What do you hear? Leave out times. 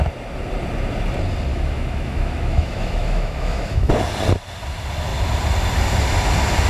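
Aircraft engine and propeller drone heard inside the jump plane's cabin, with several sharp knocks and thumps of jumpers moving about.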